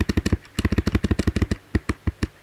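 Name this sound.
computer keyboard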